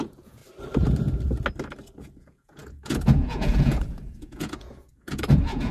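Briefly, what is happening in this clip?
Keys jingling at the ignition.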